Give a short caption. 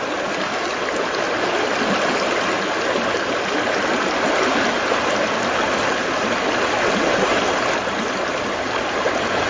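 Creek water running over rocks: a steady, loud rush of stream noise.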